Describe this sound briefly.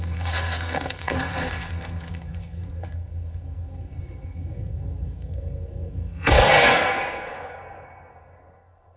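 Scattered clicks and knocks of cartridges and the bolt being handled on a Remington 700 .308 bolt-action rifle.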